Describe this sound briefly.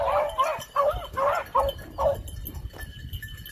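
A pack of beagles baying continuously on a rabbit's trail: many overlapping short barks from several dogs, broken by drawn-out howling bawls that fall in pitch.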